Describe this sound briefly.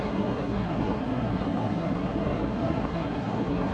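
A 2010 Payne PA13 central air conditioner's outdoor condenser starting up.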